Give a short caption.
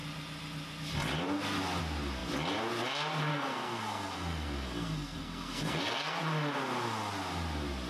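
Scion tC's four-cylinder engine.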